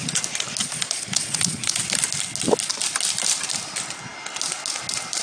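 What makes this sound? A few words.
airsoft gun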